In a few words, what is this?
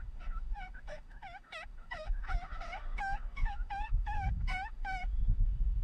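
wild turkey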